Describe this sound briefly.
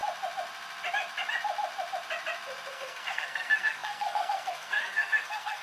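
1996 Tickle Me Elmo plush doll's built-in voice giggling, set off by a shake: several runs of quick, high-pitched, evenly spaced 'ha-ha-ha' laughter.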